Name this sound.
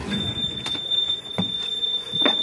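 backhoe engine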